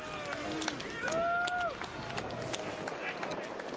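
Shouted calls from players on a soccer pitch, with one long held call about a second in, over open-air background noise and a few sharp knocks from kicks and footfalls.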